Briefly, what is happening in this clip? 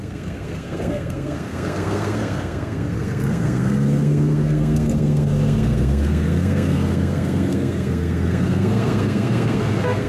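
Wind rumbling on the microphone over running vehicle engines.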